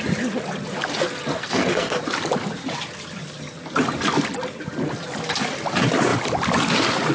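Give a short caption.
Seawater sloshing and splashing against a boat's hull in irregular surges, with a faint steady hum underneath.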